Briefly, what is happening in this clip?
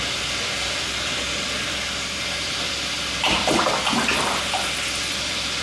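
Grape juice concentrate pouring in a steady stream into a plastic fermenter bucket, with a few light knocks of the container along the way.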